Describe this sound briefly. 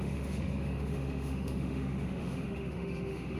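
LiAZ 5292.67 city bus heard from inside the passenger cabin while under way: steady engine and road rumble with a drivetrain whine that slowly falls in pitch.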